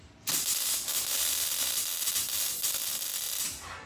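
Electric welding arc crackling and hissing in one continuous bead of about three seconds, starting about half a second in, as steel chassis tubing is welded.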